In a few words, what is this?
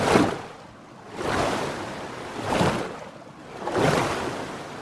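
water waves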